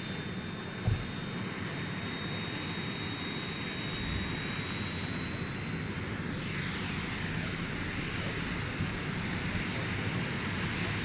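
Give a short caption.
A large-scale radio-controlled AS350 Écureuil model helicopter spooling up on the ground: a high whine rising slowly in pitch over a steady rushing noise, getting louder as it goes.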